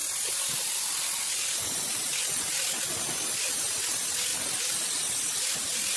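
Handheld angle grinder with an abrasive disc grinding the steel of a knife blank forged from a connecting rod, a steady hissing grind.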